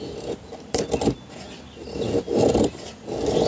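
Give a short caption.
ESEE RB3 knife shaving long curls off a soft pine stick.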